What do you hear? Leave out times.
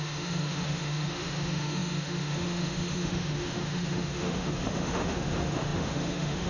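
Multirotor drone's eight brushless motors and propellers, heard close from the onboard camera, running with a steady hum and a thin high whine.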